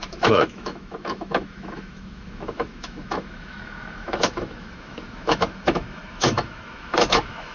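Sharp plastic clicks and taps from fingers pressing and working a map-light lens cover on a 2003 Dodge Ram 1500's overhead console, trying to snap it back into its clips. The loudest clicks come about half a second in and in a cluster near the end.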